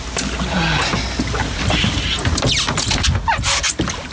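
Fishing boat at sea: a steady low rumble with water noise, and a cluster of sharp knocks about three seconds in.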